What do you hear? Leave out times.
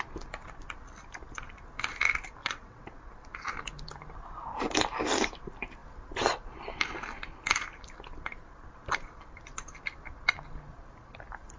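Close-miked eating of roasted beef bone marrow: chewing and mouth sounds, with a metal spoon clicking and scraping against the split bones as the marrow is scooped out, in many short sharp clicks and a few longer noisy stretches.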